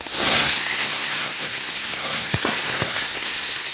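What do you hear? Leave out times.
Pieces of turmeric-marinated katla fish frying in hot oil in a pan.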